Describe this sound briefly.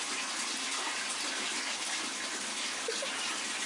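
Bathroom sink faucet running steadily into the basin.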